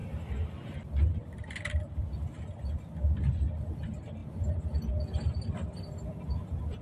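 Low, uneven rumble of a moving coach bus's engine and tyres heard inside the passenger cabin, with a few light clicks and rattles.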